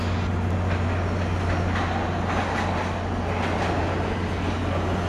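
New York City subway 5 train approaching the platform through the tunnel: a steady rumble of wheels on rail that swells in the middle, over a constant low hum.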